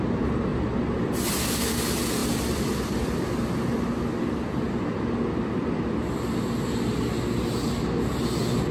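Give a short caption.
Keihan 1000-series electric train standing at the platform, its equipment humming steadily with a low rumble.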